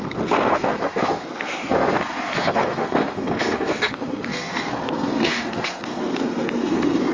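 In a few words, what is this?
skateboard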